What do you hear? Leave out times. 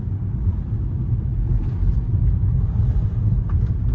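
A car driving, with a steady low rumble of engine and road noise.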